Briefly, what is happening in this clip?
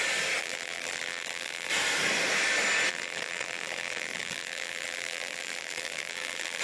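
Dyson Airwrap running on its blow-drying attachment: a steady rush of air with a faint high whine from its motor, blowing out a section of hair over a round brush.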